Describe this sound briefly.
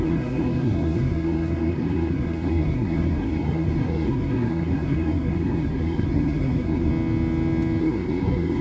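Boeing 737-700's CFM56-7B turbofan engines at climb power, heard inside the cabin as a steady drone. The drone carries a strong low hum with several fainter steady tones above it.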